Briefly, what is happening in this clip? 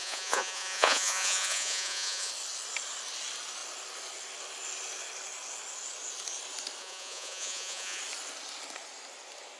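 N-gauge model tram running along the track.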